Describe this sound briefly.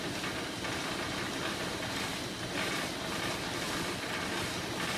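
Steady rumble and rattle of a tow vessel's diesel engine running at a constant speed, heard on board.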